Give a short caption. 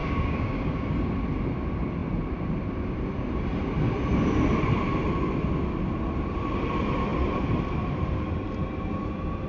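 A train running on rails: a steady rumble with a thin high whine over it that swells and fades a few times.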